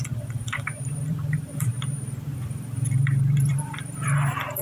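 Baby macaque nibbling and sucking on a small piece of fruit held in fingers: faint scattered mouth clicks and smacks over a low steady hum that swells for a moment about three seconds in.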